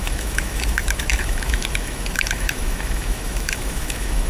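Irregular light ticking of falling snow striking the camera and jacket, over a steady low wind rumble on the microphone.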